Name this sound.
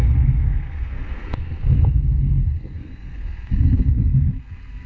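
underwater rumble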